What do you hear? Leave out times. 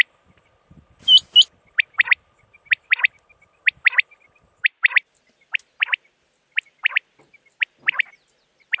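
Rain quail calling.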